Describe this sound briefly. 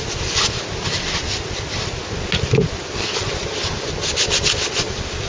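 Tissue paper rustling faintly as hands wipe brake fluid off a split motorcycle brake caliper.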